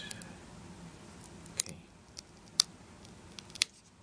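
Sharp plastic clicks and taps as fingers handle a laptop LCD panel, its display cable and the plastic bezel edge. The three loudest clicks come about a second apart in the second half. There is a brief high squeak near the start.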